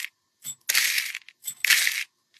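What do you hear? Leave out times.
Hands packing dry cat kibble.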